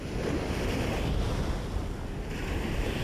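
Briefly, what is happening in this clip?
Small waves breaking and washing up and back over the sand at the water's edge, with wind buffeting the microphone.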